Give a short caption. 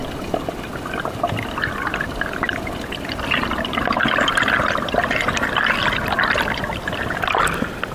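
Underwater sound picked up through a camera housing: scattered sharp clicks over a low background.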